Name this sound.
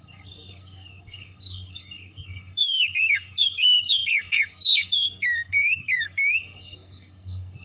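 magpie-robin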